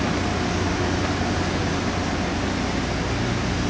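Steady low engine drone and hiss from the heavy-haul road transporter carrying a Shinkansen car as it moves slowly past close by.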